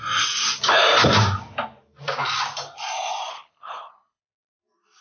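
A man's heavy sighs and breaths close to the microphone, several loud exhales one after another, then fading to a faint one near the end: the sound of a man upset and despondent.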